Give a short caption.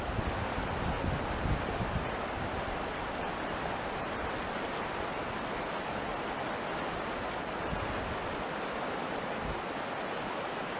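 Fast-flowing mountain river rushing over a stony bed: a steady, unbroken rush of water.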